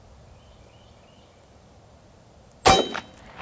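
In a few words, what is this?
air rifle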